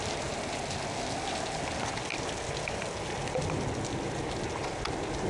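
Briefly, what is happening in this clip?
Heavy thunderstorm rain falling steadily on a flat tiled rooftop.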